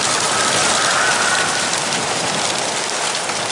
Simpson's Gap, West MacDonnell Ranges, NT, Australia - Wind in the Reeds and Crows in the Sky - Simpson's Gap
A windy morning blowing the reeds by the Simpson's Gap waterhole with Crows flying overhead - DPA 4060 pair, Zoom H4n
White Gums NT, Australia, 3 October 2015